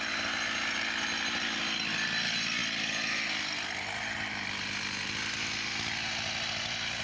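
Two-stroke gasoline chainsaw running steadily at low speed while held out of the wood, easing slightly a little past halfway.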